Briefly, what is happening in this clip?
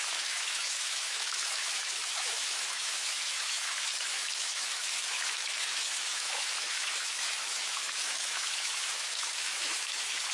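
Many maggots crawling through sawdust, heard as a steady, fine crackling hiss made of many tiny ticks.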